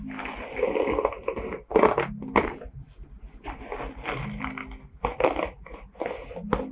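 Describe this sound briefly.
Detangler hairbrush raked through long hair close to the microphone: crunchy, crackling strokes with sharp clicks.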